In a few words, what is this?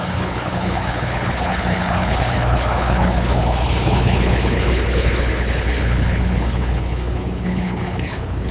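tractor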